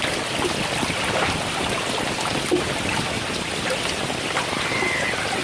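Small waves lapping at the lake's edge, an even watery wash with little ticks and splashes, and one short knock about two and a half seconds in.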